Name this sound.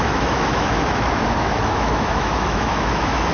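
traffic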